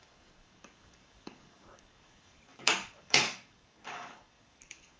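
Stylus tip tapping and drawing on the glass touchscreen of a Lenovo Yoga C740: a few faint ticks, then two louder short knocks about half a second apart around three seconds in, and a softer one after four seconds.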